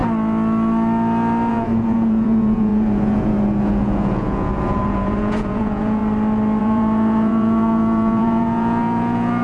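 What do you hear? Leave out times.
Honda Civic EG6 race car's four-cylinder VTEC engine at full race pace, heard from inside the cabin.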